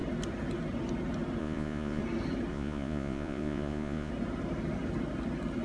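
Steady low background hum, with a couple of faint ticks in the first second and a half.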